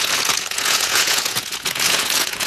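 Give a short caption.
Crinkle noise of plastic packaging: a long strip of small plastic bags of diamond painting drills being handled and spread out, a dense, irregular run of crackles.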